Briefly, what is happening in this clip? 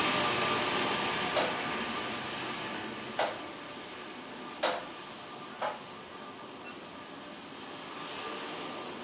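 Jet engines of a Boeing 757-200 running as the airliner rolls slowly along the runway.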